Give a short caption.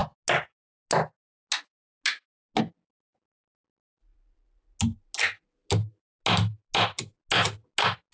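Magnetic balls clicking and snapping together as panels and strips of them are set in place, a run of sharp separate clicks with two short pauses.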